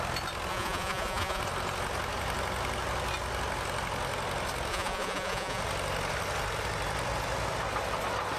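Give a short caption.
Fordson County crawler bulldozer's engine running steadily under load as the machine pushes soil with its blade.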